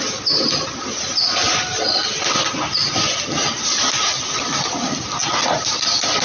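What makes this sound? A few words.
bird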